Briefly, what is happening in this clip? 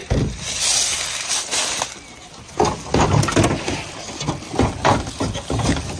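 Irregular knocks, clunks and scraping as junk and parts are moved about inside an old abandoned car.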